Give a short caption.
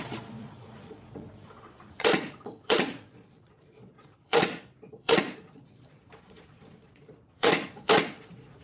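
A pneumatic nail gun firing nails into thin bent-wood chair slats: about a dozen sharp snaps, irregularly spaced.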